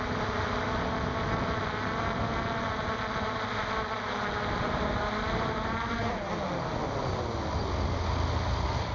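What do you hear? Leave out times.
FPV racing quadcopter's brushless motors and propellers whining, heard close from the camera mounted on the drone, the pitch shifting a little with throttle.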